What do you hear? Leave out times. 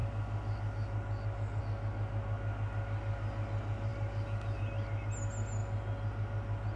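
Diesel shunting locomotive's engine running with a steady, evenly pulsing low throb and a faint steady whine above it.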